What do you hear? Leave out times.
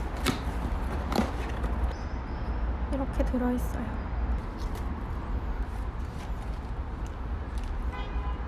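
Potting soil being poured into a plastic planter box and spread by a gloved hand.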